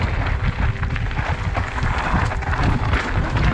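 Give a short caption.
Mountain bike running down a rough, rocky downhill trail: steady wind rush on the microphone and low rumble, with frequent sharp rattling knocks as the bike crosses rocks.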